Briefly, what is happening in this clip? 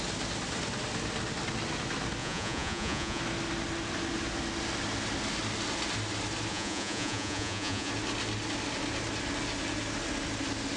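Claas Lexion combine harvester working in wheat: a steady engine drone over the dense rush of its threshing and cutting machinery.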